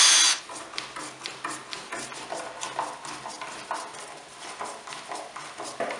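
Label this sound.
drill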